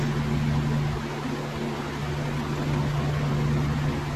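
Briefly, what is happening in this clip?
Dairy milking equipment running: a steady low mechanical hum over an even hiss.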